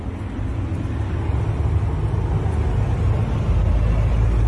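Low, steady outdoor street rumble, growing louder near the end.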